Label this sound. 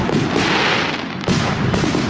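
fireworks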